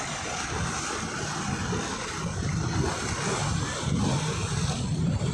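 Sea waves washing over rocks at the shoreline, a steady rush, with wind buffeting the microphone in uneven low rumbles.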